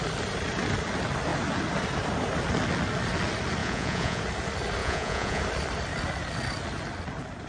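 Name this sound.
motorcycle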